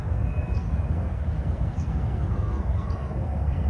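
Steady low rumble of wind on the microphone, with a few faint bird calls chirping now and then.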